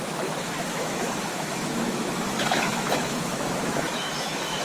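Shallow freestone trout stream flowing and trickling steadily over gravel, with a sharp click at the very start and a couple of faint taps partway through.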